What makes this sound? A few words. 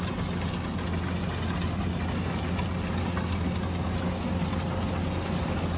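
combine harvester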